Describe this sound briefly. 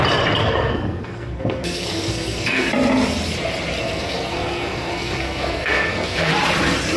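Dishes clattering in a dishwasher rack.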